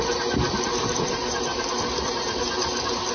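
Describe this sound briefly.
Electric stand mixer running steadily, its flat beater churning thick chocolate chip cookie dough in a stainless steel bowl.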